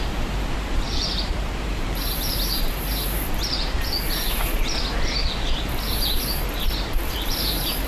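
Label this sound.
birds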